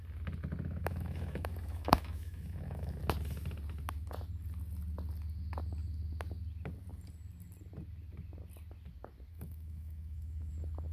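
Low steady rumble with scattered small clicks and knocks, and one sharper knock about one and a half seconds in: handling noise from a camera being panned around from a kayak on calm water.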